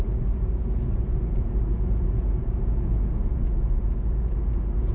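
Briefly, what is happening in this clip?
A car being driven, with a steady low rumble of engine and road noise.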